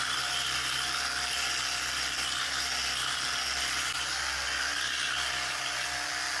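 Electric toothbrush running in the mouth while brushing the teeth: a steady, even whir that holds one pitch throughout.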